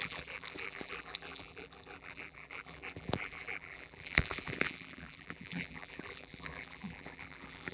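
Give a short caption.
Dogs panting hard as they play with a football, with scattered clicks and scuffs as they mouth and push the ball.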